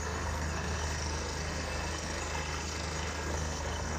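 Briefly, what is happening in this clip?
Truck-mounted borewell drilling rig running while drilling: a loud, steady low engine and compressor drone with the rush of air blasting rock dust out of the borehole.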